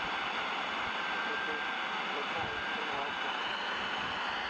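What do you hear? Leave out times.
National Panasonic GX3 transistor radio, converted to receive the 160-metre amateur band, giving a loud, steady hiss of band noise with a weak AM voice signal faintly heard under it.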